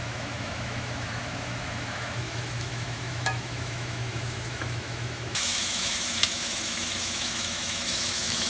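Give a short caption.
Garlic butter sizzling and foaming in a frying pan while it is stirred with a spoon.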